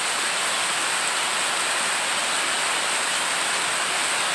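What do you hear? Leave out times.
Heavy rain falling on floodwater that covers a street: a steady, even hiss of drops splashing on the standing water.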